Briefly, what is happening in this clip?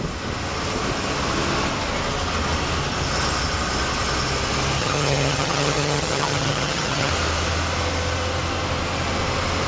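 Bus diesel engine running as the bus is driven through traffic, heard from the driver's seat.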